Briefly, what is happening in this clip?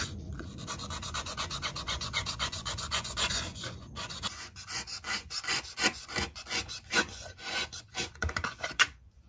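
Hobby-knife blades carving and shaving balsa wood in runs of quick scraping cuts. The cutting stops for a long quiet stretch with a few small ticks.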